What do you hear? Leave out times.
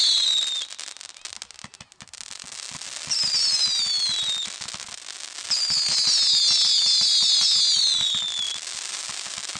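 "Fear In My Enemy's Eyes" consumer firework cake firing.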